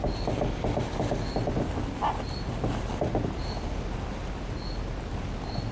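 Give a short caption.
Light handling noise from working on a clamped knife.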